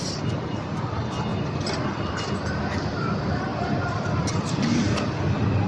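Steady low rumble of outdoor vehicle noise, with a few faint light ticks.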